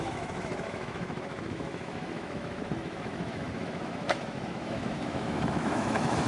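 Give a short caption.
Road traffic: vehicles running along a road, with a steady mix of engine and tyre noise.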